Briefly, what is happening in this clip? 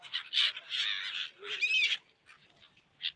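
A flock of gulls calling.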